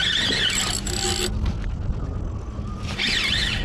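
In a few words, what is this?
fishing reel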